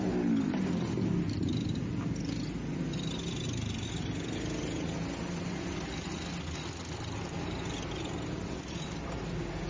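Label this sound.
traffic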